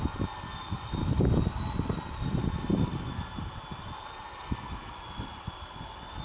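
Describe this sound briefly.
Electric rotary polisher running with a steady whine, its foam pad buffing wax into a boat's painted hull; the pitch wavers slightly.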